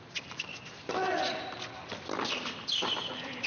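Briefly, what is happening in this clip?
A tennis point on a hard court.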